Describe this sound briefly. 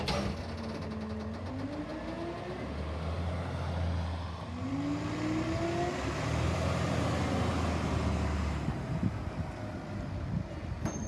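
Peterbilt garbage truck with a Leach rear-loader packer body.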